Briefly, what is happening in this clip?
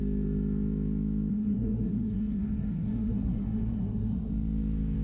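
Kawasaki Vulcan S 650 cc parallel-twin engine running through an aftermarket Delkevic 550 mm slash exhaust, heard from the rider's seat while riding. The engine holds a steady note while cruising.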